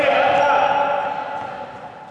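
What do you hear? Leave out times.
A basketball bouncing on a hardwood gym floor during play, with players' voices calling out across the court, in the echo of a large gym.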